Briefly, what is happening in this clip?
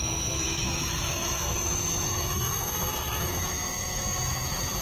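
Electric Align T-Rex 450 SE V2 RC helicopter spooling up on the ground.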